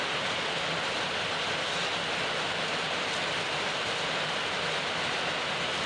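Steady, even hiss with no change in level and no distinct events.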